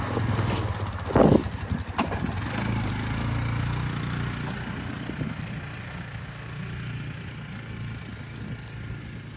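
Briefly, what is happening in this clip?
A side-by-side UTV's engine running as it drives off, fading with distance and growing louder again as it comes back.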